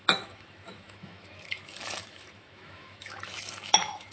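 A hand mixing gram flour and spices in a steel bowl: soft scraping and rustling, with two sharp clicks, one just after the start and one near the end.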